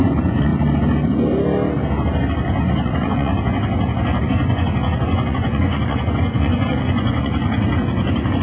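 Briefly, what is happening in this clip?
Drag-racing car engines running loud at the starting line, the revs rising and falling.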